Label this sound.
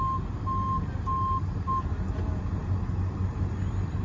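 backup alarm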